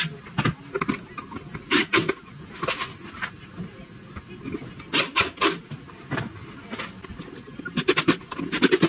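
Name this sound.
drill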